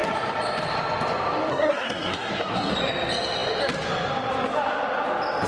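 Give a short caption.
Basketball bouncing and being dribbled on a hardwood gym floor, with sneakers squeaking as players run and cut, through a busy stretch of play.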